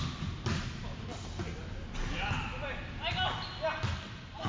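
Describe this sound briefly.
Volleyballs being struck by hand and landing on a hardwood gym floor.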